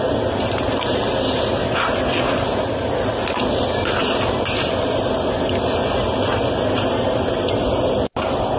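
Raw chicken gizzards being dropped and pushed by hand into a pot of seasoned water: faint wet squishes and a few small, sharp clicks over a steady background hiss.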